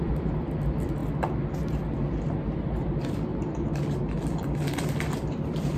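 Steady low room hum with a few faint clicks and rustles, like small objects being handled, about a second in and again through the middle.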